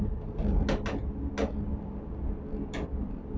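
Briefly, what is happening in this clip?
Overhead ladle crane lifting a ladle of molten steel, heard from inside the operator's cab.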